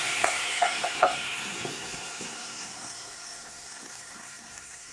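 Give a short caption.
Lamb chops and sauce sizzling in a frying pan as it is deglazed, the hiss slowly dying away.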